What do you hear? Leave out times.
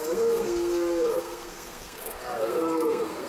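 Red deer stag roaring in the rut.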